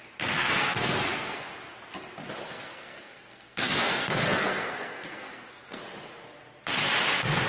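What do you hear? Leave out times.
Volleyball struck over and over in an echoing gymnasium.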